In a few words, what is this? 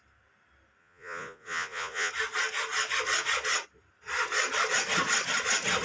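file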